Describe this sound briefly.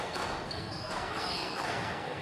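Squash rally: the ball is struck by rackets and hits the court walls in a run of sharp hits, with brief shoe squeaks on the wooden court floor.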